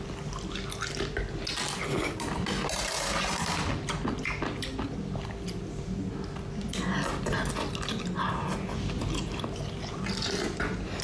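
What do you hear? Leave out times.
Small shelled snails being sucked and bitten off metal skewers: wet slurping and chewing in irregular bursts, with shells clicking against the skewers.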